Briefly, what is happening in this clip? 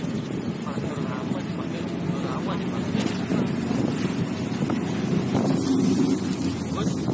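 Motorcycle engine running steadily while the bike rides along, its pitch shifting slightly with speed.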